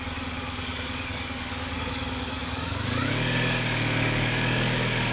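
Honda motorcycle engine running at a low, steady note, then rising in pitch and getting louder about three seconds in as the bike accelerates, holding at the higher note.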